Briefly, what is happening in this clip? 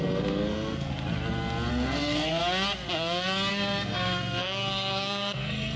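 Dirt bike engine accelerating hard.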